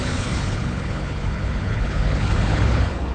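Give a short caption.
Road traffic noise.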